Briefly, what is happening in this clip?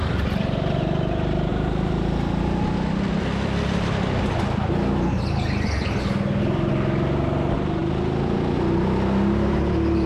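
A go-kart's motor heard from onboard while the kart is driven round the track, its pitch stepping up and down with speed through the corners.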